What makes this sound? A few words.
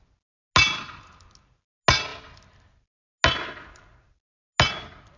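clang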